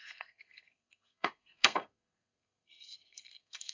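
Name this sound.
balloon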